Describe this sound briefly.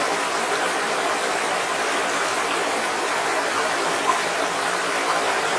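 Small rocky stream running steadily, water rushing and splashing over stones in shallow riffles.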